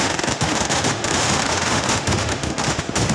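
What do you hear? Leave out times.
Dense fireworks barrage.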